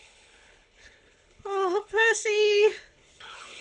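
A high-pitched voice making three short wordless cries about halfway through, after a quiet start.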